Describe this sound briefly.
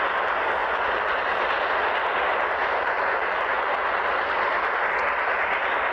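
NGG16 narrow-gauge Garratt steam locomotive No. 153 working a train, its exhaust beats coming in a steady, rapid run at an even level.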